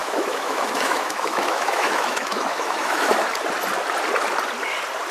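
Shallow creek water flowing steadily over stones close by.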